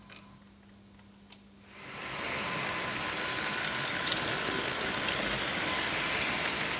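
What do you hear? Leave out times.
Märklin H0 model ore hopper wagons rolling past on the track.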